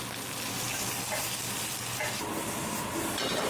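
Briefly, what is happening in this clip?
Beef and sliced onions sizzling in a hot stainless steel pan on a gas burner.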